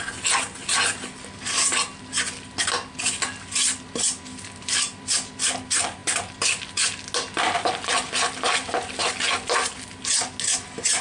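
Metal spoon stirring flour, yeast and water into a bread sponge in a stainless steel mixing bowl, scraping and clinking against the bowl's sides in quick repeated strokes, a few a second.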